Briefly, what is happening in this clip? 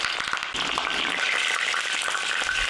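Hot groundnut oil sizzling and crackling under banana-leaf-wrapped chicken parcels frying on a dosa griddle.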